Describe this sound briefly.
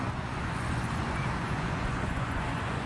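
Steady low rumble of outdoor background noise, with a couple of light clicks.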